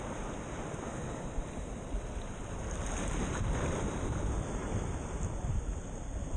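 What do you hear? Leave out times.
Small waves lapping and sloshing in shallow, rocky seawater close to the microphone, with some wind on the microphone.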